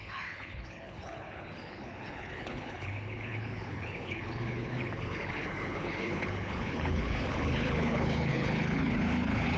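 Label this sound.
vehicle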